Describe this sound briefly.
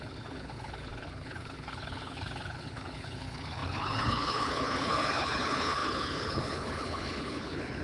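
Tracked rice combine harvester running steadily, its engine and threshing machinery giving a continuous mechanical din.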